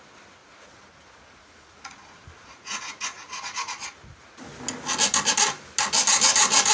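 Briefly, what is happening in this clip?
Hand file scraping along a metal flat bar clamped in a bench vise.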